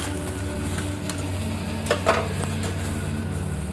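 Graham crackers and their packet being handled, a few short rustles and clicks about a second in and again around two seconds in, over a steady low hum.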